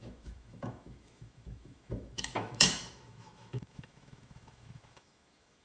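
Adjustable wrench and steering-rack tie rod clanking at a bench vise as an old tie rod end is loosened and unscrewed: scattered metal knocks and handling sounds, with one sharp clank about two and a half seconds in.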